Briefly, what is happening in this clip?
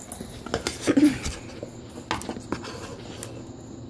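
Butter knife scraping and knocking inside a jar of peanut butter.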